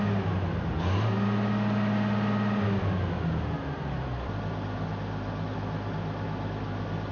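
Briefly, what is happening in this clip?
Oliver 1650 tractor engine running in the shop.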